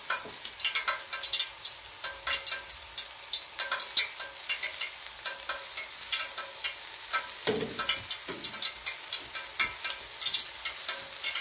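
Shredded-potato pancake frying in oil in a nonstick frying pan over a gas burner: a steady sizzle with a constant crackle of small pops.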